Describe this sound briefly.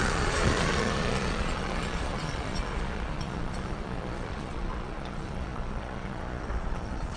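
Outdoor road traffic noise: cars running on a street, a steady rumble with faint scattered ticks.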